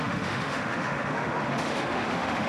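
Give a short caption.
Double-decker diesel buses passing on a road.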